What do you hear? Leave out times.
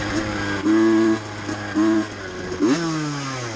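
KTM two-stroke dirt bike engine revving up and down again and again under hard acceleration on a trail. The sound drops off sharply many times as the throttle is shut or a gear is changed. The clutch engages badly, which the rider puts down to a clutch basket notched by the plates.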